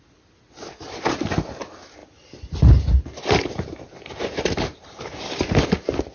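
Rustling and knocking as used sneakers are handled and shifted in a pile. A heavier thump comes about two and a half seconds in.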